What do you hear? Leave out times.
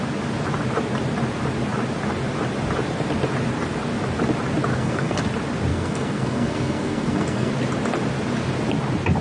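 Steady, even hiss like rain, with scattered light taps through it.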